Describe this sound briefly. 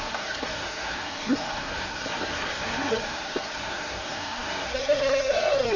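Underwater recording of a bowhead whale calling.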